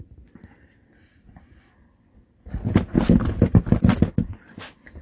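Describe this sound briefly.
A small dog playing with a plush toy on a fabric bench cushion.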